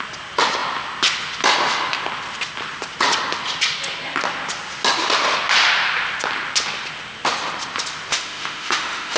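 Tennis balls struck by racquets and bouncing on an indoor hard court: a rally of sharp pops starting about half a second in, each one echoing in the large hall.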